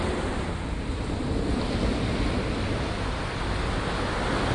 淺水灣, 三芝區後厝里, New Taipei City - Sound of the waves
Waterfront Park, At the beach, Sound of the waves, Aircraft flying through